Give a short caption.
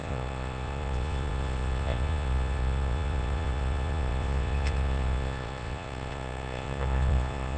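Iveco truck's engine running inside the cab while the truck is manoeuvred.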